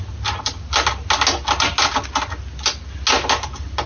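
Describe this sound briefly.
Irregular clicks and metallic clinks of a socket ratchet and wrench tightening 10 mm bolts on a steel welding cart, some clicks coming in quick runs.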